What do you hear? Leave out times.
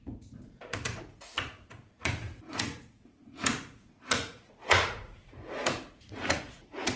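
Tiny 5 mm neodymium magnetic balls clicking and clacking as they snap together and are pressed into rows by hand, in quick irregular clicks.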